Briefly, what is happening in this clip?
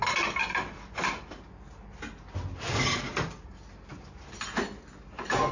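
Ceramic plates and cutlery clinking and clattering in irregular knocks as dishes are handled at a kitchen sink and an open dishwasher.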